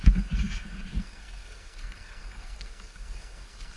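Skis running downhill over groomed snow, with a low steady rumble of wind on the action camera's microphone. Three heavy knocks come in about the first second.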